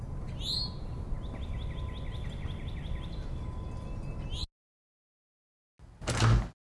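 A bird chirping a quick run of repeated calls over a low steady rumble, all cutting off suddenly about four and a half seconds in. After a short silence comes a sudden loud thump, and near the end another loud, noisy sound starts.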